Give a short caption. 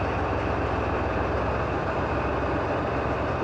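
KD55 103 diesel locomotive running under load as it pulls a freight train of tank wagons away, the wagons' wheels rolling over the rails.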